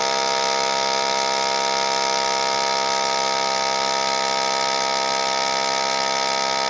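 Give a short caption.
Vacuum sealer's pump motor running with a steady hum as it draws the air out of the bag.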